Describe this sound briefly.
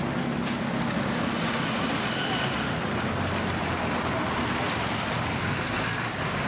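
Road traffic: car and motorbike engines running and passing in a steady wash of street noise.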